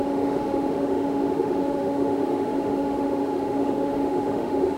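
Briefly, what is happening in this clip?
A steady machine hum holding a few constant tones, with no change in pitch or level.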